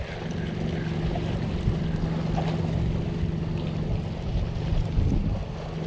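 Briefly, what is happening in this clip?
Spinning reel being cranked on the retrieve: a steady low gear hum that stops and starts a few times as the winding pauses, with wind noise on the microphone.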